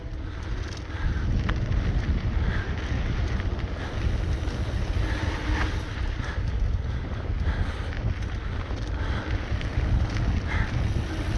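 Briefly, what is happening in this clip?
Mountain bike descending a dirt singletrack at speed: wind rushing over the microphone and a low rumble of tyres on dirt, with scattered clicks and rattles from the bike.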